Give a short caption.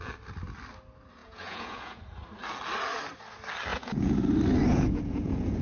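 Small electric RC buggy driving on concrete: its motor whine and tyres on the rough surface rise and fall with the throttle.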